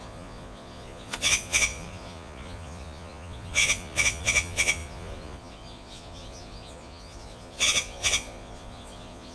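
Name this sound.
squirrel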